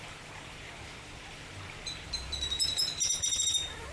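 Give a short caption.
Greater Antillean grackle calling.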